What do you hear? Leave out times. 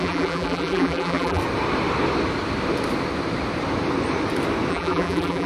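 Jet airliner's engines on a landing pass.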